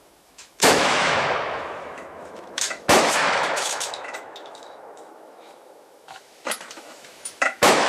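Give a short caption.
Mosin-Nagant M91/30 bolt-action rifle firing 7.62x54R surplus rounds.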